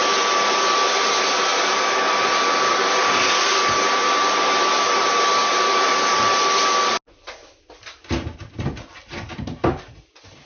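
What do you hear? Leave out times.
Cordless jigsaw running as it cuts through a laminate chipboard worktop.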